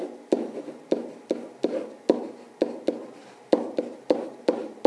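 Stylus tapping and clicking on an iPad touchscreen while handwriting, about two sharp taps a second.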